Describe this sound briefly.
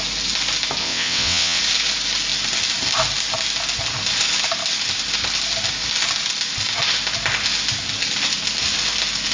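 Food frying in hot oil in a pan, a steady sizzle that starts suddenly, with occasional light knocks and scrapes of a utensil in the pan.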